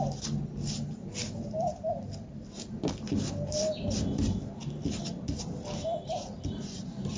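Hands folding and pressing glued fabric and paper flat on a tabletop: light rustling and scraping, with two small knocks against the table about three and four seconds in.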